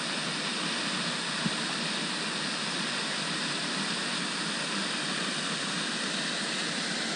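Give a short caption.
Steady rushing hiss of water from the pond's spray fountains.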